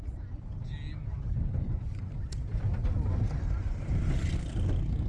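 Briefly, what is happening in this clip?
Steady low rumble of a vehicle driving on an unpaved dirt road, heard from inside the cabin.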